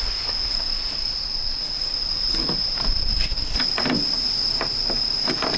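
Crickets trilling steadily on one high, unbroken note, with a few light clicks and knocks from plastic air-conditioner parts being handled.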